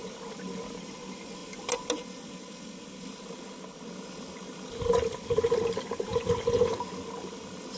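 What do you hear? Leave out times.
A scuba diver breathing through a regulator underwater.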